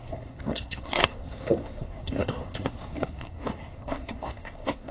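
Close-up eating sounds of people eating with their hands: chewing and crunching of fried snacks over wet rice. A scatter of short, crisp clicks and smacks runs irregularly, the loudest about a second in.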